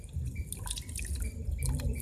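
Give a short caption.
Small solar-powered fountain jet falling into a shallow pool, with a continuous patter of splashing drips over a steady low rumble.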